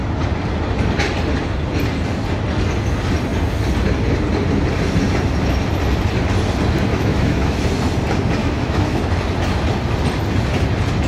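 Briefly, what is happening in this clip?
Passenger train hauled by an EP1 electric locomotive rolling past: a steady low rumble of the coaches with wheels clattering over rail joints and points.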